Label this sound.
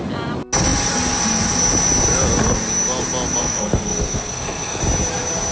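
jet engine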